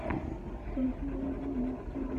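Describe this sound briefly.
A girl humming quietly, holding a few low notes and stepping between them, over the faint scratch of felt-tip markers on paper.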